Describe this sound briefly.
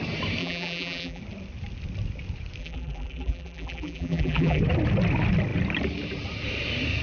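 Scuba diver breathing through a regulator underwater.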